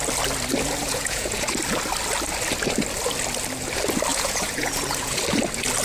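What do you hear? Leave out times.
Small waves lapping against a stony reservoir shore: an uneven run of little splashes over a steady wash of water.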